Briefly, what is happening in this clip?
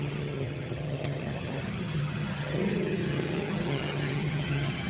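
Steady low hum of a car engine running.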